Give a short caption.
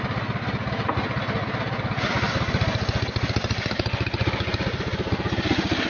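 Homemade circular sawbench running, its motor droning steadily while the large blade cuts lengthwise through a mahogany log. The tone and loudness shift suddenly several times.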